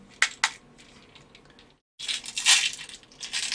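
Small metal fishing sinkers clicking and rattling as they are handled and dropped into the compartments of a 3D-printed plastic base. A few separate clicks, a brief dead gap about halfway, then a busier rattle with a sharp click near the end.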